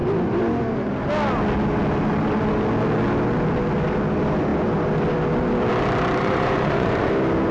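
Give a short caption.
A group of sport motorcycles riding at speed, engines running with wind noise on the camera microphone.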